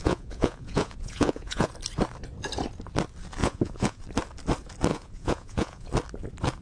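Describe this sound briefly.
Someone crunching and chewing mouthfuls of passion-fruit ice, a fast, unbroken run of crisp crunches with a few heavier bites.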